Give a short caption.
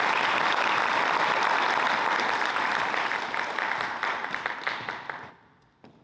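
Audience applauding.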